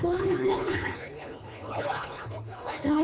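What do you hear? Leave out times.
People talking and chattering together.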